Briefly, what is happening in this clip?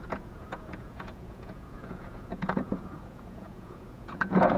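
Irregular clicks and knocks of metal retaining clips being pressed onto the rim of a plastic car headlight housing to clamp the new lens in place, with the housing handled and shifted between them.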